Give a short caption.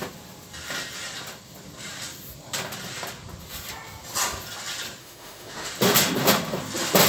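A thin sheet being handled and pushed into a metal gate frame by hand.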